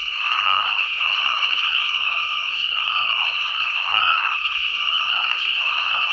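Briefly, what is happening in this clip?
Spadefoot toads calling in a dense chorus.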